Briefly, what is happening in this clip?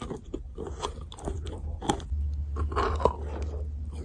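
Biting and chewing a chunk of clay-coated white chalk: many irregular sharp crunches as it snaps and crumbles in the mouth.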